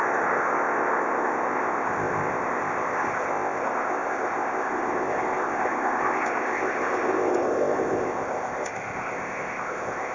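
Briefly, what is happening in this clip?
Steady road-traffic noise of cars driving on snow-covered streets, their tyres hissing on the snow.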